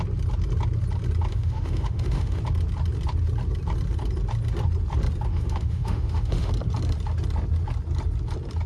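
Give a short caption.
Horse pulling an Amish buggy, its hooves clip-clopping at a steady trot on a paved road, heard from inside the buggy. Under the hoofbeats the buggy's wheels rumble low and steady.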